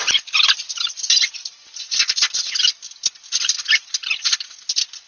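Sparse, irregular light clicks and taps: a pickup's stepside rear fender knocking and scraping lightly against the bed as it is set in place.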